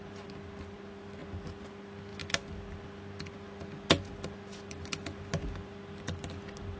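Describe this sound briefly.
LEGO-compatible plastic bricks and plates being handled and pressed together: scattered, irregular small clicks and taps, with a few sharper snaps as pieces seat.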